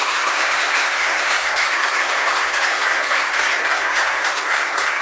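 An audience applauding, a dense steady clapping that starts to die down near the end.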